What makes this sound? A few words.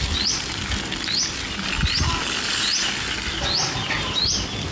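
bird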